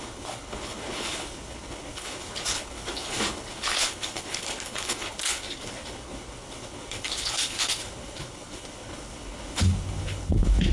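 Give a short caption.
Cardboard packaging being handled: scattered light clicks and crinkles of tape and cardboard.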